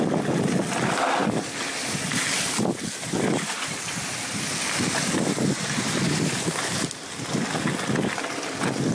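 Wind buffeting the microphone of a camera on a moving mountain bike, gusting up and down, with the rattle of the bike rolling over a rough dirt and gravel track.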